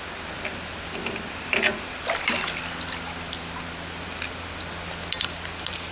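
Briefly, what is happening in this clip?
Metal wrenches clicking and clinking on a nut and bolt of a boat-lift frame as they are worked loose, with short splashes and sloshing of lake water between the clinks.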